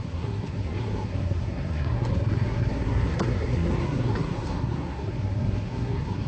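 Steady low rumble of road traffic, with two sharp knocks, one just after the start and another a few seconds later.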